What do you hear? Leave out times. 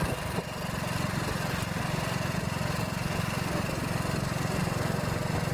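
Royal Enfield Bullet 500's single-cylinder four-stroke engine.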